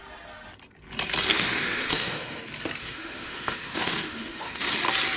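Small die-cast toy cars rolling and rattling down the plastic spiral ramps of a toy parking garage, with scattered clicks, starting about half a second in.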